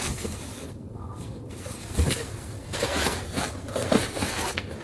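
Plastic packaging rustling and cardboard boxes scraping and shifting as parts of an electric bike conversion kit are lifted out of the packing box, with a soft knock a little after two seconds in.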